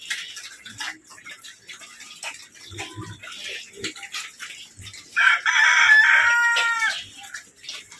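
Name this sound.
rooster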